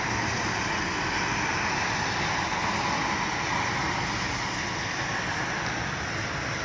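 Steady hiss of traffic on a rain-wet road, tyres swishing on the wet asphalt.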